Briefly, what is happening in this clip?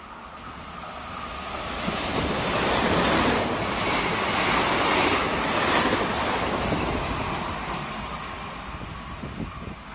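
Taiwan Railway Puyuma Express, a TEMU2000 tilting electric multiple unit, passing close by at speed without stopping.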